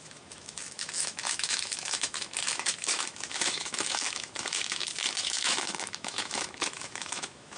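Foil booster pack crinkling and tearing as it is pulled open by hand: a dense, irregular run of crackles that dies away shortly before the end.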